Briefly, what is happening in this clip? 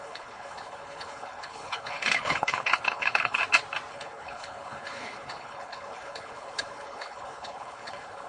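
A clock ticking steadily over a faint hum.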